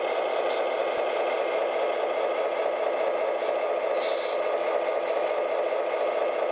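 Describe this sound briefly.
Simulated diesel truck engine from an RC model fire engine's sound module.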